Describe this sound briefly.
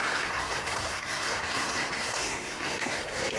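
Whiteboard duster rubbing across a whiteboard: a continuous scrubbing as writing is wiped off, with a few small knocks.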